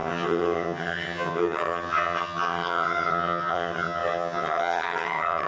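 Audience laughing and chuckling, mixed with wordless voice sounds.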